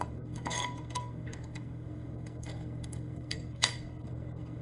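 A few short metallic clicks and clinks from a Zippo lighter being worked, its lid and flint wheel snapping, with the sharpest click about three and a half seconds in. The lighter is being struck with no lighter fluid in it.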